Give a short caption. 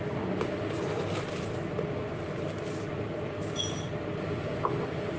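Dry rice scooped from a plastic storage container with a plastic measuring cup, with scattered knocks and rattles of the containers and bowl, over a steady background hum.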